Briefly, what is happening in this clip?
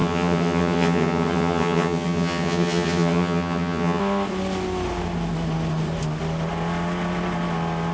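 A Holden Gemini race car's four-cylinder engine, heard from inside the cabin under racing load.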